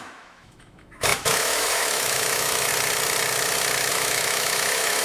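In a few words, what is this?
impact wrench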